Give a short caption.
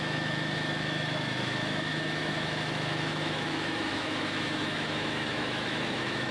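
Stand-on leaf blower's Vanguard engine running steadily, with a steady high whine over the engine note.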